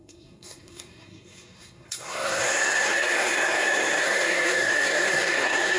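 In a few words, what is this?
heat gun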